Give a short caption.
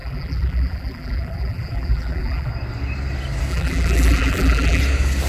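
Outdoor garden ambience.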